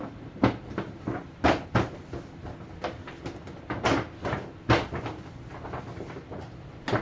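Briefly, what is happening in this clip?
Stiff paper shopping bag crinkling and rustling as it is handled.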